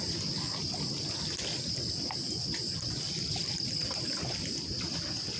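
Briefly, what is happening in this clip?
A steady, high-pitched chorus of crickets over a wood campfire, with a few sharp pops and crackles from the burning wood.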